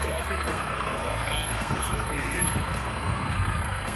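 Steady rumble of road traffic from a long queue of slow-moving cars, with indistinct voices over it.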